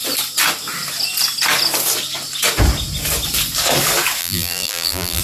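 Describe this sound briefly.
Irregular scrapes and taps of work going on.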